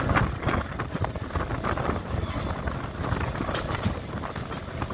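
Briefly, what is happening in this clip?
MEMU electric train running along the track, heard from an open window: a steady rumble of wheels on rails, with wind buffeting the microphone.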